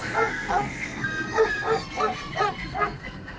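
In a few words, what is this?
dog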